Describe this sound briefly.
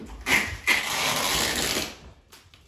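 Duct tape being pulled off the roll in three rips.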